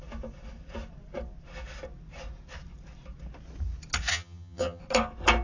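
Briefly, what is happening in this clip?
PTFE-taped plastic pipe fittings being screwed into the threaded ports of a sea chest, the taped threads rubbing and scraping, with scattered clicks and knocks.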